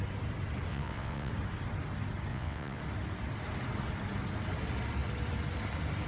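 Road traffic: steady noise of cars going by. An engine's hum grows a little louder near the end.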